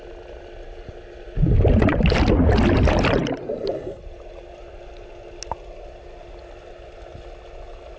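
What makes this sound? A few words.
scuba bubbles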